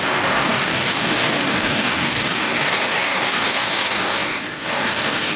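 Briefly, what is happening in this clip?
Steam hissing from the SNCB type 29 2-8-0 steam locomotive No. 29.013 as it eases slowly forward, its cylinder drain cocks open and venting at the wheels.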